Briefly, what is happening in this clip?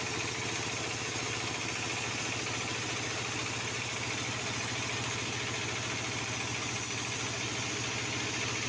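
Band sawmill running steadily, its band-saw blade cutting through a sonokeling (Indian rosewood) log: a loud, even machine hum over a noisy haze.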